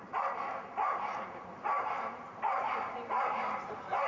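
A dog barking repeatedly: six loud barks, a little under a second apart, each trailing off over about half a second.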